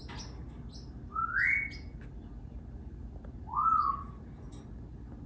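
A pet parrot whistling twice, two loud rising whistles about two seconds apart, the second bending back down at its end. Faint, short high chirps of small birds come in between.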